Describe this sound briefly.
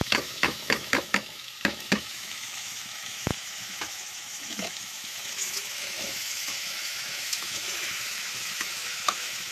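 Linguiça sausage and raw rice frying in hot fat in an aluminium pot on a wood-fired stove.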